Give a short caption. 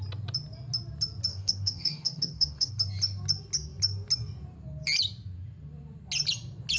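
Lovebird calling in long strings of short, high chirps that come thick and fast in places.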